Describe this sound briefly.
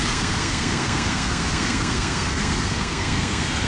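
Waikato River's white-water rapids at Huka Falls rushing through a narrow rock gorge, a steady roar of water.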